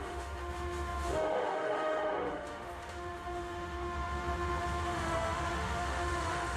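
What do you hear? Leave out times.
Approaching CSX freight train.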